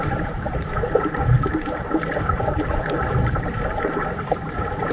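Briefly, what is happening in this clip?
Muffled underwater sound picked up by a submerged camera.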